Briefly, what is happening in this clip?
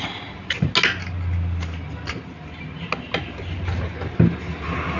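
Sharp metal clinks and knocks as a screwdriver works against the metal housing of a Globe electric hand planer being taken apart for a bearing change.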